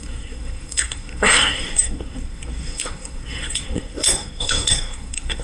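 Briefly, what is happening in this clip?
A sip from a ceramic mug.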